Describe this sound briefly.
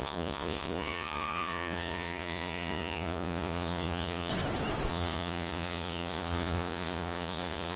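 A glass cachaça bottle is opened and the drink poured into a glass.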